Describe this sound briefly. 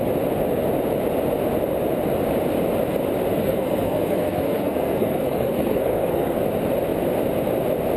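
Steady rushing of airflow over the camera's microphone as a tandem paraglider flies, a loud even noise with no break.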